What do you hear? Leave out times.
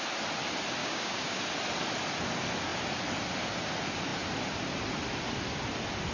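The Great Falls of the Passaic River, a large waterfall, plunging over its rock ledge into the gorge in a steady, unbroken rush of white water.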